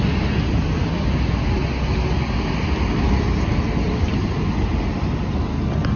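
Road traffic at a bus terminal: a steady low rumble of bus and car engines running and moving.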